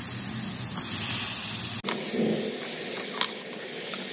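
Marinated chicken sizzling in hot oil and onions in a cooking pot: a steady frying hiss that dips for an instant a little after one and a half seconds in, with a light clink of the stirring spoon about three seconds in.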